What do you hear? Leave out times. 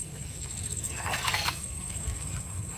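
Shallow muddy water splashing and sloshing in irregular bursts as a man wades and pulls at the stakes holding a bamboo fish trap. A steady high whine runs underneath.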